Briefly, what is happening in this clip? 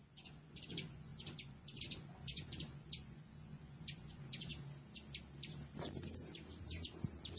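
Hummingbirds at a feeder, with the high, steady metallic wing trill of male broad-tailed hummingbirds and many short, sharp chip notes.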